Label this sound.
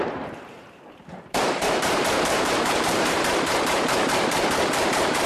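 gunfire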